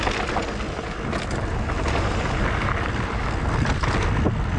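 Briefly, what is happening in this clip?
Mountain bike riding down a rough dirt trail: wind buffeting the microphone over the rumble and rattle of the tyres and bike on the ground.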